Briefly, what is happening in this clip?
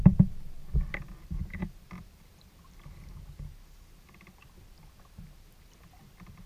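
Knocks and thumps on a Delta 12.10 kayak's hull as it is paddled on calm water.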